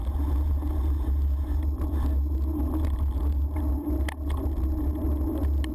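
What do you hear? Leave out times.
Loud, steady low rumble of wind buffeting and riding vibration on a bike-mounted action camera's microphone, with a few brief knocks as the bike goes over bumps.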